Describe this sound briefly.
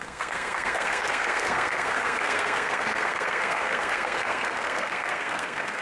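A grand piano's final chord dying away.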